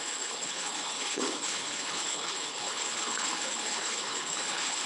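Low steady background hiss with a thin, high-pitched whine held throughout, broken by one sharp knock about one and a half seconds in.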